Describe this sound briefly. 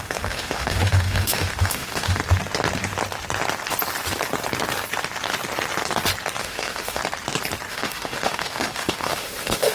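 Rain falling on a tent, with many irregular drops tapping on the fabric over a steady hiss.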